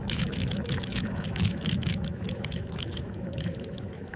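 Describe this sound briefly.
NIU KQi2 electric scooter ridden over a bumpy dirt track. Its frame and fittings rattle and click irregularly over the ruts, over a faint steady whine from the electric motor.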